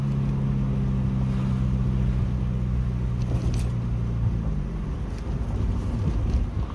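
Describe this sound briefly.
A car's engine and road rumble, heard from inside the cabin while driving.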